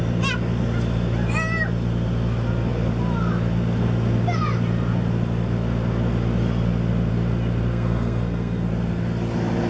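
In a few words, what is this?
blower fan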